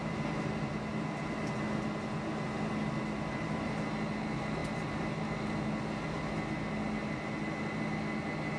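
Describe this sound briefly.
Steady cabin noise of a Boeing 747-400 in its climb after takeoff, heard inside the cabin: its Pratt & Whitney PW4056 turbofans at climb power give an even drone with a steady low hum and a steady high whine.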